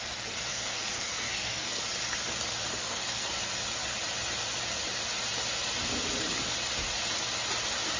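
Beef chunks sizzling steadily as they sauté in oil in a pot, an even frying hiss.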